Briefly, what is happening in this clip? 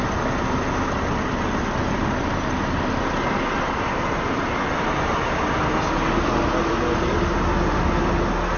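Volvo semi truck's diesel engine running steadily while the rig moves slowly.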